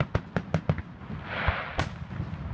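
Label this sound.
fireworks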